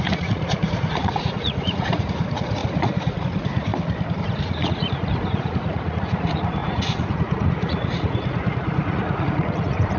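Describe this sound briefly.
Diesel water-pump engine running steadily with a low, rapid thudding.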